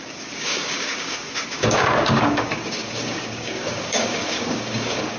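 A flat's wooden front door being opened and shut: a loud clunk and rattle of handle and latch about one and a half seconds in, then a single sharp latch click a couple of seconds later.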